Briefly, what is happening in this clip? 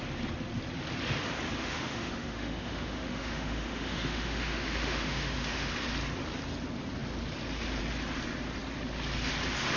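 Choppy sea washing against the boat and wind buffeting the microphone.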